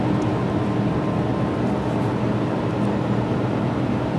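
Steady machine hum and whir of a CT scanner while the patient is positioned under its laser alignment light, even and unchanging throughout.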